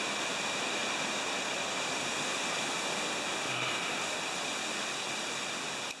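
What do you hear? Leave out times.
Strong hurricane wind rushing through trees, a steady loud hiss.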